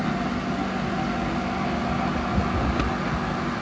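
Steady low machine hum in the room, with a soft knock about two and a half seconds in and a faint click about three seconds in.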